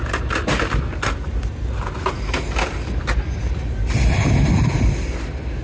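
Scattered clicks and clacks of blister-packed die-cast toy cars being handled on metal store pegs and in a cardboard box. About three and a half seconds in comes a rough rustling noise with a low rumble for about a second and a half.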